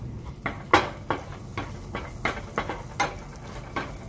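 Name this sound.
stirring pan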